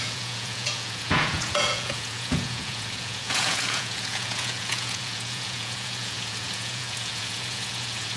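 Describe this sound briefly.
Shrimp sizzling in sauce in a nonstick frying pan on an electric stove: a steady frying hiss.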